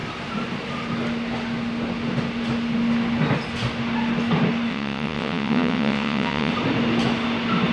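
Cabin noise of a moving electric airport rail link train: a steady rumble of wheels on track with a constant low hum and a few faint clicks.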